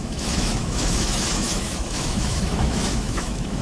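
Hurricane-force wind blowing in gusts, buffeting the microphone with a heavy low rumble and a hiss that swells and fades.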